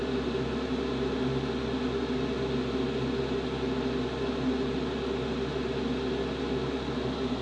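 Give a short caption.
A small electric motor running steadily: an even whir with several held tones that does not change.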